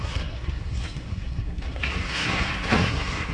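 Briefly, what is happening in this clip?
Wind buffeting the microphone over rough, choppy sea, with waves slapping and splashing against the bow of a kayak.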